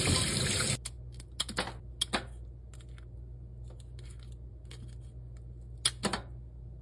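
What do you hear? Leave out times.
Kitchen tap running steadily over flower crabs being rinsed by hand in a stainless steel sink.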